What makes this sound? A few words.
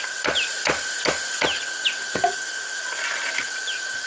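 chopping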